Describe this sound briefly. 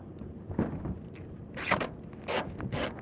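Tape ripped off its roll and pressed onto a plastic roof tarp.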